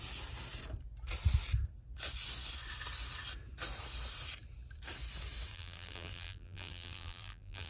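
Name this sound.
aerosol spray can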